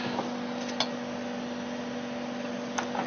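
A steady electrical hum, with a soft paper rustle near the start and a single light click about a second in, as small circuit boards are set down on a notepad.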